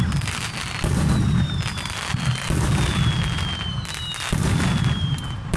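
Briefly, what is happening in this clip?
A fireworks display: rapid launches and bursts.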